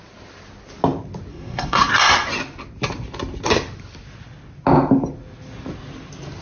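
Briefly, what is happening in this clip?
Cutlery clinking and scraping against dishes and tuna tins in irregular bursts of sharp clicks, with short pauses between them, as canned tuna is worked into a bowl.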